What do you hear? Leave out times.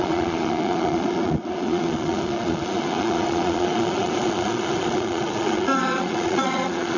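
Ford quad-axle dump truck with a pup trailer approaching and driving past, its diesel engine running steadily and growing louder as it nears.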